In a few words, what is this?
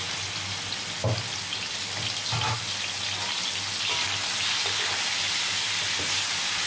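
frying food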